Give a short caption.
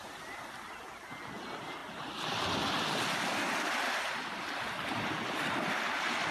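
Small sea waves breaking and washing up a sandy beach.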